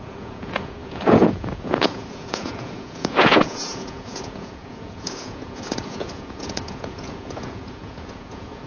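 A few short rustling and scraping noises, the loudest about three and a half seconds in, followed by faint scattered ticks.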